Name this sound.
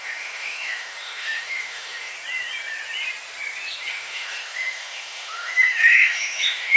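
bird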